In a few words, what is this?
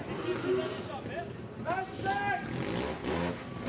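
motorcycle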